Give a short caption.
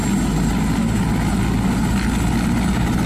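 Airbus AS350 Écureuil single-engine turbine helicopter starting up: a loud turbine whine rises slowly in pitch while the low rotor rumble builds as the main rotor comes up to speed.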